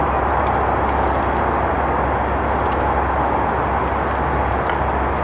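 Great spotted woodpecker and blue tits feeding at a wooden plank: faint light pecking taps and a couple of short high chirps, over a steady rushing background.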